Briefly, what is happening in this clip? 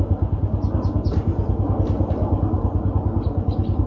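An engine running steadily with a fast, even chug, likely a small machine idling close by. Short high bird chirps sound over it now and then.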